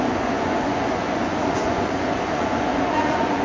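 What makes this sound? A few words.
electric locomotive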